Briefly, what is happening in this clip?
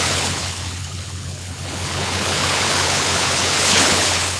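Small waves breaking and washing up a sandy beach in two surges of hiss.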